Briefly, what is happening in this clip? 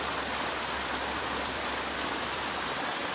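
Rushing water of a stream tumbling over rocks and small cascades, a steady noise.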